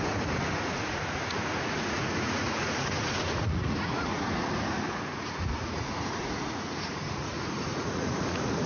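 Small sea waves breaking and washing up a sandy shore in a steady rush, with wind on the microphone giving a couple of low thumps about four and six seconds in.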